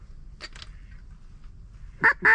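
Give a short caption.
Duck call imitating a mallard hen.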